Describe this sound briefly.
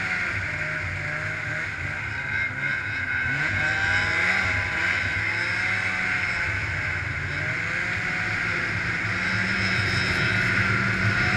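Snowmobile engine running, heard from the rider's seat as the sled travels along a trail. Its pitch rises and falls again and again as the throttle opens and eases, over a steady hiss.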